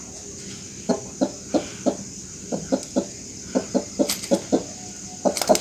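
Broody hen clucking in short low clucks, two or three half a second in runs with short pauses, as she shifts about over the eggs she is sitting on. A couple of sharp clicks come near the end.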